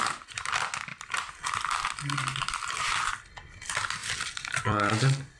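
Thin plastic snack packaging crinkling as it is handled, a long run of crackles with a brief pause near the end.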